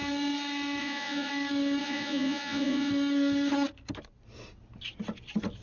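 Oscillating multi-tool with a triangular sanding pad, running at a steady pitch while sanding paint off the body metal around a bolt hole for a ground connection. It starts at once, runs for about four and a half seconds and cuts off, followed by a few light handling clicks.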